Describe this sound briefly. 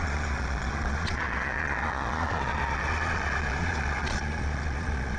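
Steady low rumble of idling vehicles and freeway traffic.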